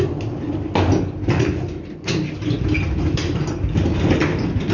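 Irregular knocks and rattles over a low steady hum, from a loaded grocery wagon and a handheld phone being jostled in an elevator.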